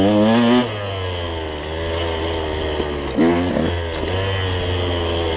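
Dirt bike engine being ridden along a trail, revving hard in the first second, easing back, then revving up again about three and a half seconds in and briefly near the end.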